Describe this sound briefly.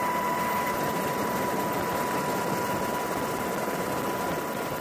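Steady turbine and rotor noise of a UH-60 Black Hawk helicopter heard from aboard in flight, with a steady high whine over the rush.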